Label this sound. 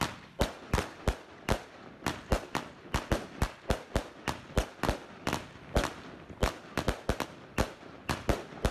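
fireworks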